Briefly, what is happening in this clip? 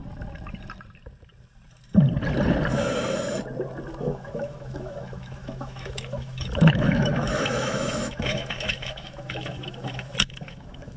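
Scuba diver breathing through a regulator underwater.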